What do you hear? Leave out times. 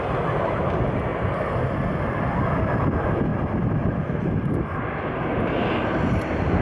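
Boeing 747-400F's four jet engines on final approach and landing.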